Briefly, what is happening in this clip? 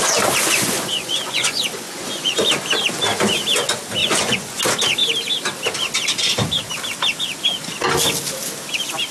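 Chickens clucking and calling softly while scratching in straw and compost scraps.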